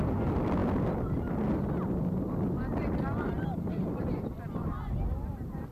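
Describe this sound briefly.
Wind buffeting the microphone in a loud, low rumble, with distant shouting voices of players and spectators on the field.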